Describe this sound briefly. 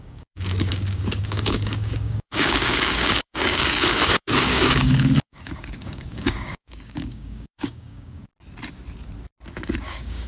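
Paper packaging handled during an unboxing.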